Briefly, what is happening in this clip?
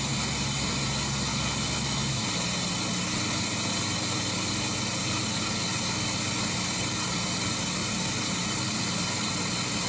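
1953 Chevrolet 3100 pickup's engine running at a steady, somewhat high idle as the truck is moved a few metres forward.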